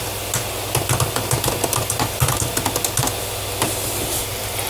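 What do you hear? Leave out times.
Typing on a computer keyboard: bursts of quick key clicks broken by short pauses, over a faint steady hum.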